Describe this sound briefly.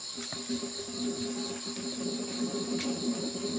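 Forest insects trilling continuously.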